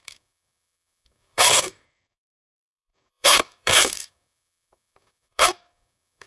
Sound effects > Objects / House appliances
Airsoft MP5 BB fire - DJImic3 Split mono
Reminder to never point anything gun like (toy or not) at people. If you know it's empty, if you know it's safe, please still practice good gun handling and respect. Subject : A electric airsoft MP5. Date YMD : 2026 January 23 Location : France Indoors. Hardware : DJI MIC 3 left = Trigger/motor. Dji mic 3 Right = Barrel mic. Weather : Processing : Trimmed and normalised in Audacity. Notes : Tips : There were 4 mics (NT5 Overhead, NT5 Motor/trigger, DJi MIC 3 trigger/motor, Dji Mic 3 barrel exit). No stereo pair really, but two recordings are grouped as a mono pair for safe-keeping and timing/sync. I suggest you mess with splitting /mixing them to mono recordings. If you know it's empty, if you know it's safe, please still practice good gun handling and respect.